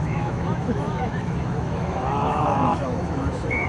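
Players' voices shouting and calling across a rugby pitch, with one louder shout a little past halfway, over a steady low rumble.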